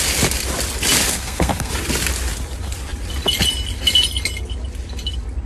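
Leaves and twigs of a bush rustling and crackling as a hawk eagle moves over its prey among them, with a few sharp snaps about one and a half seconds in. A little past halfway come several short, high, thin squeaks.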